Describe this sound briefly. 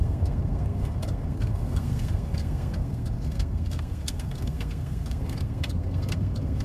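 Engine and road noise inside a moving sheriff's patrol car: a steady low rumble.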